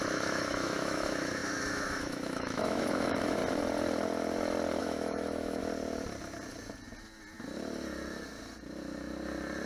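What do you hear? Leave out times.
Single-cylinder four-stroke Lifan 250 pitbike engine under way, revving up and down with the throttle and gear changes, with a few brief throttle-offs.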